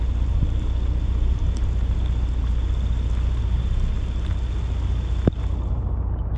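Rain pattering on a car, heard from inside the cabin over a steady low rumble of the vehicle, with one sharp click about five seconds in.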